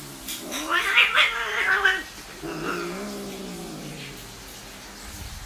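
Silver tabby cat yowling: two long, low, wavering calls, the first rising and turning harsh and loudest about one to two seconds in, the second fading out about four and a half seconds in. A few soft low knocks come near the end.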